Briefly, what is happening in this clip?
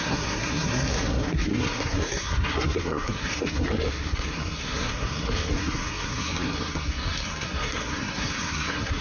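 Transition Patrol carbon mountain bike descending a rough dirt-and-rock trail: continuous tyre roar on the ground with the bike rattling and jolting over bumps, and wind buffeting the microphone.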